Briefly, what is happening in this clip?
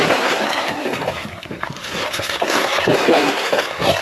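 Dogs splashing as they run and wade through shallow lake water.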